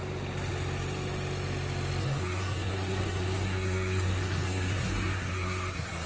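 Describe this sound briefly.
Tractor's diesel engine running steadily.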